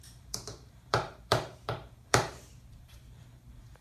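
A green plastic toddler's utensil knocking and tapping against a bowl, about five sharp taps in the first two and a half seconds.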